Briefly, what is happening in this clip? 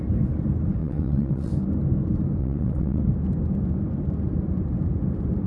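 Steady low rumble of a car cruising at highway speed, mostly tyre and road noise with engine hum, heard from inside the cabin.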